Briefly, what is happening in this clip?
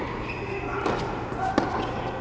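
Tennis rally on an indoor hard court.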